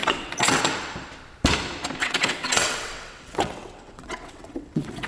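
The latches of a car's rear-mounted luggage trunk being unfastened and the lid lifted open: a series of clicks and knocks, the loudest a sharp thud about a second in.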